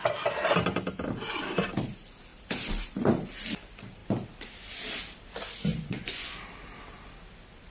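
A metal inkstand being handled on a wooden tabletop: a run of faint scrapes, rubs and light knocks as it is slid, turned round and set back down, the loudest about three seconds in.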